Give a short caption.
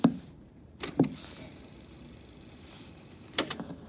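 Sharp mechanical clicks and clunks from the cassette deck of a Citizen JCTR141K double-cassette boombox, typical of its piano-key transport buttons and tape mechanism being worked. They come in three short groups, the last a brief rattle of clicks.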